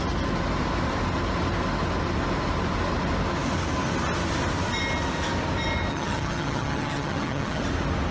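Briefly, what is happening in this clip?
NR class diesel-electric locomotive (GE Cv40-9i) running steadily while it creeps up to the carriages to couple, with a faint wavering whine over the engine and a few light clicks.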